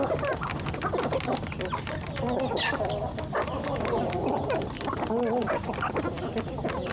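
A flock of chickens clucking in short, overlapping calls while they feed, with many sharp taps of beaks pecking grain from a feeding trough.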